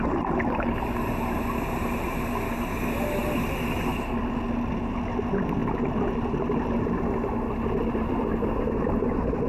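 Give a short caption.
Underwater scuba breathing heard through a camera's waterproof housing: exhaled air bubbling from a regulator.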